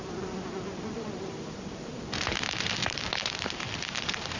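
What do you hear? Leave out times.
Insects buzzing with a steady, wavering drone over a grassy meadow.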